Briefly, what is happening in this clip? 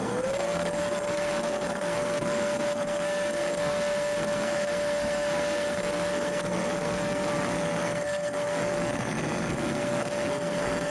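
Inflatable bounce-house blower switched on: its motor spins up with a rising whine, runs loud and steady with rushing air.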